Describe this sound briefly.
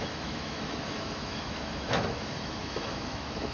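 Diesel engines of heavy earthmoving machinery, a bulldozer and dump trucks, running steadily.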